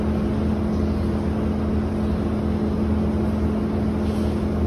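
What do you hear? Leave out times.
Steady ambient hum of a Taiwanese apartment lane: a constant low mechanical drone with a steady pitched tone in it, over a soft even hiss, unchanging throughout.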